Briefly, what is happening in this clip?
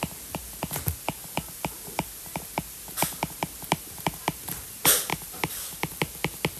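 Stylus tip tapping and ticking on a tablet's glass screen during handwriting.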